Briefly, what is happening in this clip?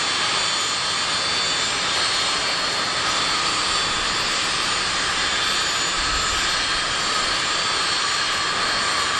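Steady whine and rush of the parked Avro RJ85's turbines running at idle: several high, steady whistling tones over an even rush, unchanging throughout.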